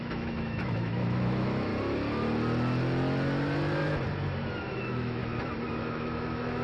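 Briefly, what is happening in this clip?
Mercedes-AMG GT4's twin-turbo V8 at full throttle, heard from inside the cockpit, pulling up through the gears. Its pitch climbs in each gear and falls back at every upshift.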